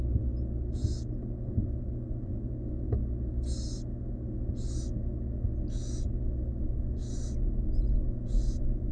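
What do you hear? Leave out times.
Barn owl nestlings giving their begging calls.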